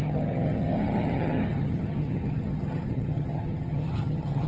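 Off-road vehicle's engine idling steadily, a low even hum.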